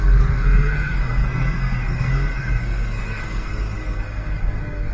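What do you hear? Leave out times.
Snowmobile's two-stroke engine running steadily, its pitch wavering and dipping slightly.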